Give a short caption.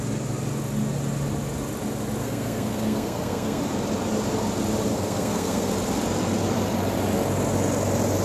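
Small petrol engine of a lawn mower with a grooming attachment running steadily as it grooms the turf.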